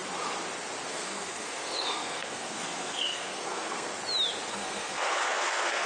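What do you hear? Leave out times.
Open riverside ambience with a few short, falling bird chirps and faint distant voices.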